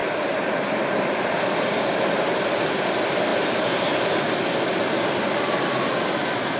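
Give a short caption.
Light rail train running through an underground station past the platform, giving a steady rumble of wheels on rails.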